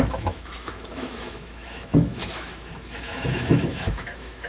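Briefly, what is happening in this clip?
Thin doorbell wire being drawn off and pulled along through the joists, rubbing and scraping in irregular bursts with short clicks and knocks of handling.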